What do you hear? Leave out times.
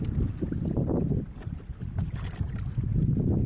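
Wind buffeting the microphone in uneven gusts over choppy open water, with waves washing past a small boat or kayak.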